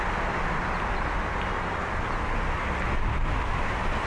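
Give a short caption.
Steady hum of city traffic.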